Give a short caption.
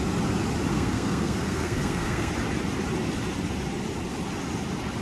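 Heavy sea surf: waves breaking and foaming up the shore in a steady low rush of water that swells gently and never stops.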